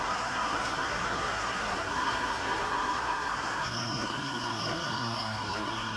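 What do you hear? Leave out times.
Audi R8 LMS GT3 EVO race car's V10 engine heard from inside the cockpit, climbing through the gears in quick steps.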